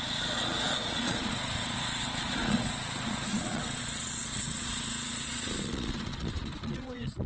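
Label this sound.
small engine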